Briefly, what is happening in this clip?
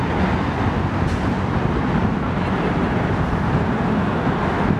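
Steady roar of airliner jet engines at the airport, with a faint turbine whine on top.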